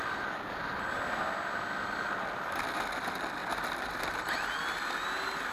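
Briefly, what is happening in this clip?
FX61 flying wing's pusher propeller and motor with wind rushing over the onboard camera's microphone, a steady noise through a low approach and touchdown on a dirt strip.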